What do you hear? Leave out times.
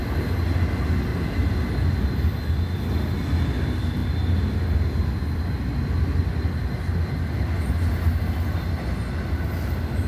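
Double-stack intermodal container train rolling past on well cars: a steady rumble of wheels on rail.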